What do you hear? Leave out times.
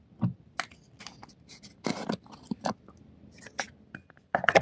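Irregular small clicks, taps and scrapes.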